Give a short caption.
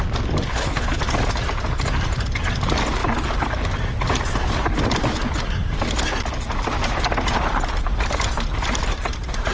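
Downhill mountain bike ridden fast over a rough track: continuous knocking and rattling of tyres, frame and chain over rocks and roots, with rushing air noise.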